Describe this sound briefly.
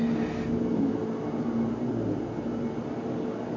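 Steady low machine hum in the workshop.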